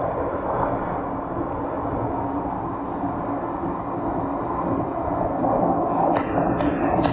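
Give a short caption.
Water rushing and sloshing steadily along a water slide flume as a rider slides down, heard with a dull, muffled tone.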